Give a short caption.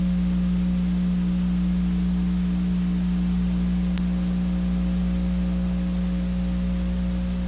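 Steady electrical mains hum.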